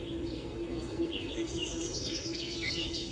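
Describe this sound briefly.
Outdoor birdsong: many small birds chirping and twittering in quick runs of short, mostly falling notes.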